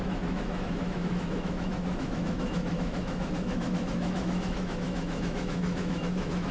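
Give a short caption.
Continuous loud cab noise of a Baldwin K-36 narrow-gauge steam locomotive working upgrade: the oil fire burning in the firebox and the locomotive running.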